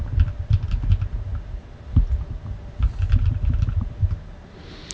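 Typing on a computer keyboard: a quick run of keystrokes, a pause with a single sharper stroke, then another run of keystrokes.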